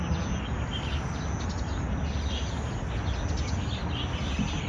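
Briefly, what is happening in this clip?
Outdoor ambience of small birds chirping, with a thin high insect-like tone, over a steady low rumble.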